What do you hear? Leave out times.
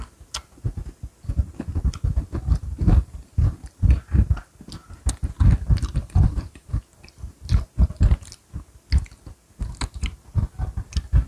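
Close-miked crunching and chewing of Oreo chocolate sandwich cookies: irregular crisp bites and crunches, the mouth sounds of people eating.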